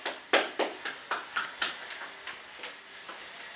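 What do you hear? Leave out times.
A brief voiced sound.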